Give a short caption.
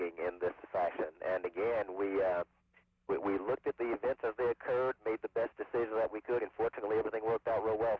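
A man speaking over a narrow, radio-like voice link.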